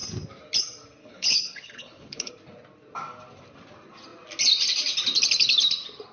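Lovebirds calling: a few short, sharp chirps, then a loud, rapid chattering call lasting over a second, starting about four and a half seconds in.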